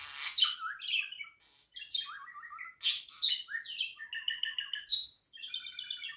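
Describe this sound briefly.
Budgerigar warbling: an unbroken, chattering warble interspersed with many sharp, high chirps and clicks.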